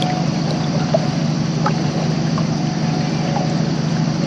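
A steady low hum under an even rushing hiss, with a few faint light clicks as fishing line is worked free from a snag.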